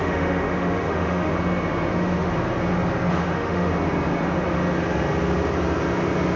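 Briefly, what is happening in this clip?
Steady drone of ship engine-room machinery, a continuous low hum made of several steady tones, heard from inside the main engine's scavenge air receiver.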